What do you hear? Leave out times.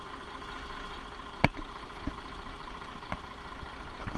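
Boat's inboard marine diesel engine idling steadily, heard through the open engine hatch.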